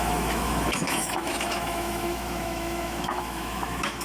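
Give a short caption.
Small tracked excavator's engine running under hydraulic load as the arm swings and the bucket digs into grassy ground.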